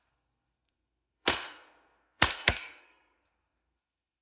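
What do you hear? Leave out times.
A Kel-Tec CP33 .22 LR pistol firing Winchester M22 40-grain high-velocity rounds: about nineteen sharp shots at an uneven pace, some in quick pairs, with short pauses between. The string ends with what the shooter calls an out-of-battery discharge, and the firing stops after it.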